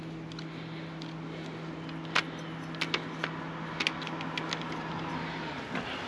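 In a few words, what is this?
hand tool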